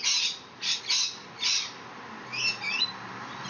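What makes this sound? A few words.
lorikeet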